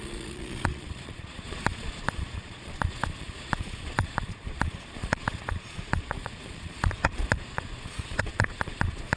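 Windsurf board planing over small chop: the hull slaps the water in irregular sharp smacks, several a second, over a steady rush of water.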